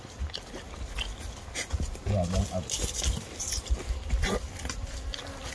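Rustling and crackling of leafy branches and footsteps as people and dogs move through dense brush, with a brief voice a little over one and a half seconds in.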